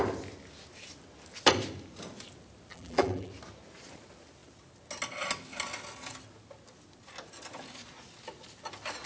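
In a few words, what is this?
ratchet wrench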